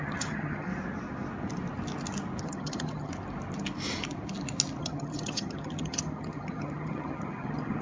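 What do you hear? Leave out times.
Handling noise from a stainless steel link watch bracelet being turned in the hands: scattered small clicks and rustles.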